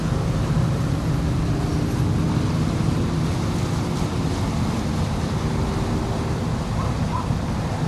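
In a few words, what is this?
ferry engine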